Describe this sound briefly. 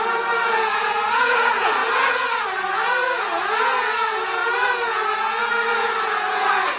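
Mini hexacopter with six inverted motors whining in flight, the pitch wavering up and down as the throttle changes.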